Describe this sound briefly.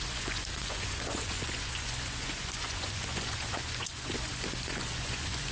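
Steady rain falling on a wet, leaf-strewn asphalt road.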